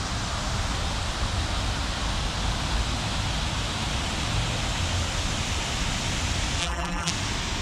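Steady rushing hiss of a park fountain's spray, a little fuller around the middle, over a low fluttering rumble of wind on the microphone.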